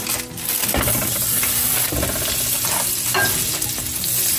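Butter sizzling and melting in a hot frying pan, a steady hiss. A sharp knock about a second in and a few lighter knocks after it.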